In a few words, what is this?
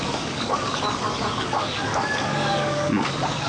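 animal calls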